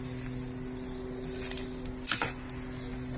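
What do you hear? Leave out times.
A metal hand trowel scrapes and scoops gritty potting mix of soil and white grit in a plastic tub and tips it into a plastic pot, giving several short, rasping scrapes and pours. A low steady hum runs underneath.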